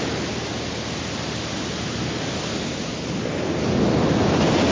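Ocean surf washing up a sandy beach: a steady rushing noise that swells louder over the last second or so as a wave comes in.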